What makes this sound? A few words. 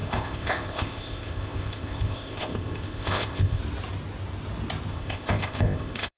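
cat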